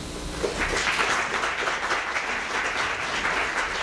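Audience applauding, starting a little under a second in and going on steadily as dense clapping.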